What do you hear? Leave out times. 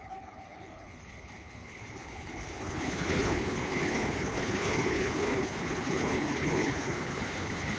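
A train passing through the station.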